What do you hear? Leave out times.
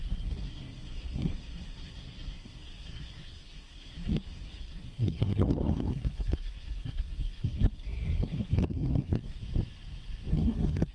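Wind buffeting the camera's microphone in irregular gusts, a loud low rumble that swells and drops.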